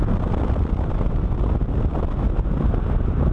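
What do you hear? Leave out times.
A car driving at speed, heard from a camera mounted low on its side: a steady mix of engine, tyre and road noise with wind buffeting the microphone.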